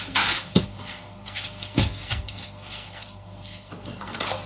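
A few light clicks and taps of small plastic toy kitchen pieces being handled, in the first couple of seconds.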